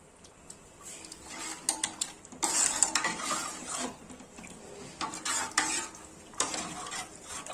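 Metal spoon stirring thin, watery dal in a metal pot, scraping and clinking against the pot in uneven bursts. It is quiet for the first couple of seconds, then the stirring gets busier.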